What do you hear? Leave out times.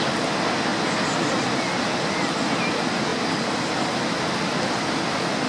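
Steady rushing roar of a waterfall, an even noise without breaks.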